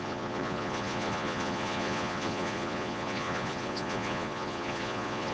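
Outboard motor running steadily at low trolling speed.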